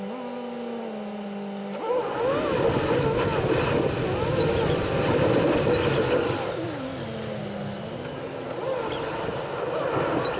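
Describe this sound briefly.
Car cabin sound while driving in city traffic.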